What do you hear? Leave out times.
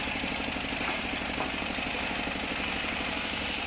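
Belt-driven circular sawmill running steadily, its stationary engine droning under the whine and rasp of the big blade sawing through waru logs.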